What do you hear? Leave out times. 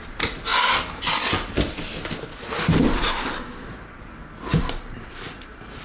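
Cardboard shipping case being lifted off a stack of shrink-wrapped trading-card boxes: scraping, rustling cardboard with a dull knock and a sharper knock as things are handled.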